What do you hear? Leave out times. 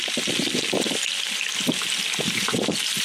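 Marinated chicken pieces sizzling and crackling as they fry in oil and butter in a large metal pot, the sizzle changing level abruptly a few times.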